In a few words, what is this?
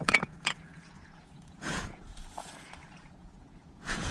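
duck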